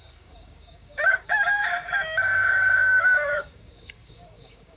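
A rooster crowing once: one long call of about two and a half seconds starting about a second in, its last note held steady.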